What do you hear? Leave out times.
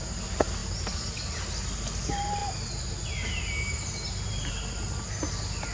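Forest ambience.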